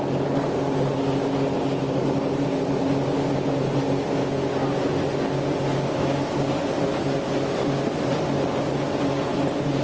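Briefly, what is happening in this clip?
Motorboat under way: a steady engine tone under the rush of wind and water on the microphone.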